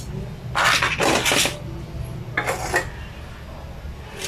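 Small metal parts of a hydraulic floor jack's pump clinking and rattling as they are handled, in a few short spells with the loudest about half a second in, over a low steady hum.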